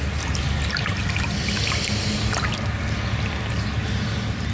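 Lake water gently splashing and trickling at the bank as a large common carp is released from a wet sling and swims away, with scattered small splashes over a low steady rumble.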